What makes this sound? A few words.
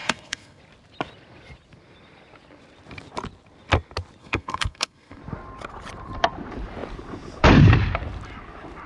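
shotgun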